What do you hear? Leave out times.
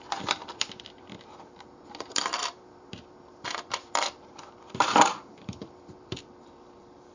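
Hands handling a die-cast and plastic robot action figure: irregular clicks, taps and short rattles as its arms are moved and its blade parts are fitted.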